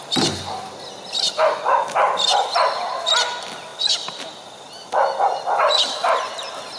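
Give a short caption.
A dog barking in several short bursts, with birds chirping throughout.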